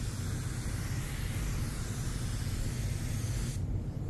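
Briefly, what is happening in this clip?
Air spray gun (Walcom Slim X Light, 1.3 mm tip) spraying clear varnish: a steady hiss of atomising air and paint.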